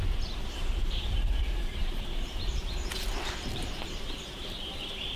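Outdoor ambience: small birds chirping over a steady low rumble, with a brief click about two and a half seconds in.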